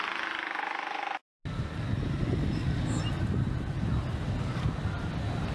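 Street traffic: a motor vehicle's engine whines past, then after a brief dropout a steady low rumble of traffic takes over.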